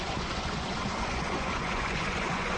Sound effects > Natural elements and explosions
Small Waterfall in a park
Recorded in a park in Lviv, this gentle waterfall sound captures a peaceful, natural flow. Shared for ambient creators and nature lovers. Enjoy!
nature, waterfall, field, calming, forest, sounds, stream, ambient, recording